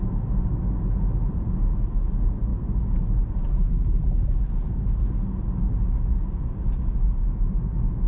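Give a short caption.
Road noise inside a Tesla electric car's cabin while it drives on a city street: a steady low tyre and road rumble.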